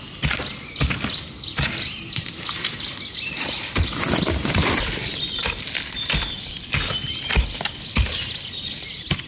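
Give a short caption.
Hand hoe chopping into ash-covered hillside soil, a run of irregular dull strikes.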